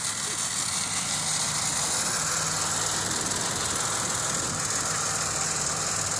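Small engine of a tracked motorized snow tow running steadily as the machine pulls a person across snow, with a steady hiss over the engine note; the sound cuts off just before the end.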